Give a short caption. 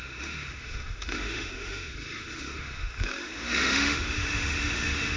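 450cc four-stroke motocross bike engine revving up and falling back again and again as the rider gets on and off the throttle.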